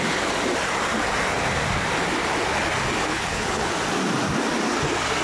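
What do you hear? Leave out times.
Rushing water of a stream, a steady noise that grows slowly louder.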